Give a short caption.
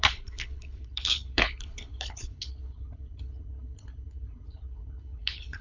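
Paper quick-start leaflet handled close to the microphone: unfolded, flapped open and folded back.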